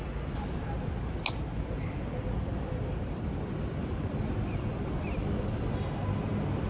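Steady low background rumble with one sharp click about one and a half seconds in and faint high chirps or squeaks through the middle.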